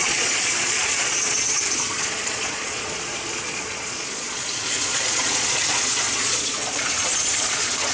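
Water running steadily into a bathtub from the tap, a little louder in the first two seconds.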